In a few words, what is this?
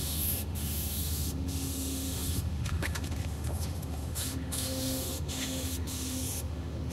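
spray can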